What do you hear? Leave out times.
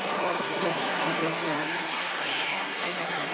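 Several banger racing cars' engines revving hard in a race, their pitches rising and falling as the cars accelerate, lift and pass.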